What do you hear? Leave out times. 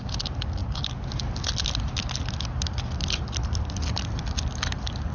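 Fingers picking and crinkling at the foil backing of a blister-packed solid fuel cube, giving a run of small irregular clicks and crackles.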